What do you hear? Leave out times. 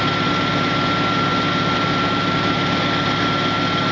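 Ingersoll-Rand T4W water-well drilling rig running steadily, its engine drone carrying a steady whine.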